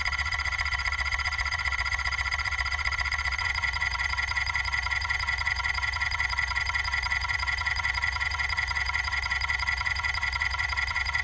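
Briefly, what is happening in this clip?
Kalok KL-320 MFM hard drive running: a steady high-pitched whine with the head actuator seeking in a fast, even buzz of ticks.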